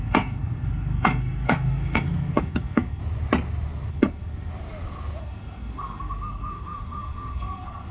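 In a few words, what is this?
knocks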